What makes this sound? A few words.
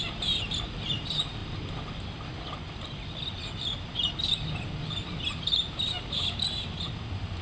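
thunder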